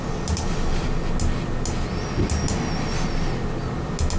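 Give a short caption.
Computer keyboard keys and mouse buttons clicking at irregular intervals, a few scattered clicks at a time.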